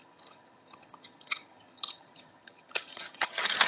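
Someone chewing crunchy baked potato chips close to the microphone. There are scattered crisp crunches, sparse at first, then a louder cluster of them near the end.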